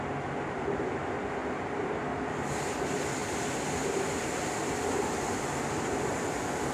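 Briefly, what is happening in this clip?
Seoul Metro Line 2 subway train running, heard from inside the car: a steady whine over wheel and track rumble.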